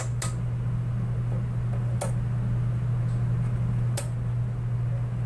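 Switch on a homemade CRT picture-tube tester clicking: three quick clicks at the start, then two single clicks about two seconds apart, over a steady low electrical hum.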